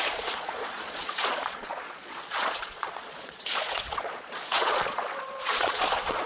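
Footsteps wading through wet swamp grass and mud, stems swishing and brushing in irregular strides that grow louder near the end.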